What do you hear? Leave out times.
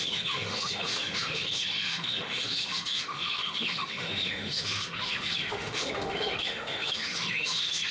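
A flock of budgerigars chattering without a break: a dense, steady mix of rapid squawks and chirps.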